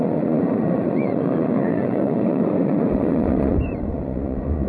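Steady rushing outdoor background with short, high bird chirps repeating about once a second. A low rumble comes in about three seconds in, and the rushing eases soon after.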